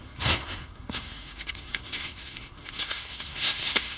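Clear plastic packing wrap crinkling and its tape tearing as a small wrapped part is unwrapped by hand, in irregular rustles and crackles with a few sharp ticks.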